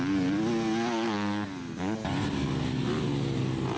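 Motocross dirt bike engine revving on the track, its pitch rising and falling as the rider works the throttle. The level dips briefly just before two seconds in, and the engine then runs on at a lower pitch.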